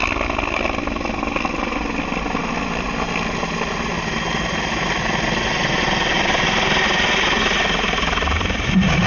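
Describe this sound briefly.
Helicopter with a slung Bambi bucket flying in low and passing close.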